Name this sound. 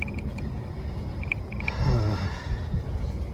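background noise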